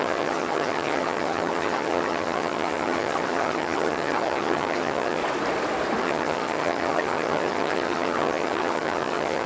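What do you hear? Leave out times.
Shallow stream running fast over a rocky bed: a steady rush of water.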